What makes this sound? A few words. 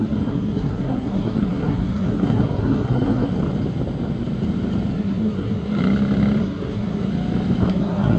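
quad bike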